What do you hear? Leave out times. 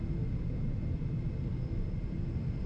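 Boeing 777-300 taxiing, heard inside the cabin: a steady low rumble with faint steady high tones above it.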